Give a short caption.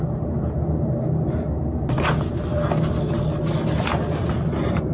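Light scraping and handling noises on a sheet of paper.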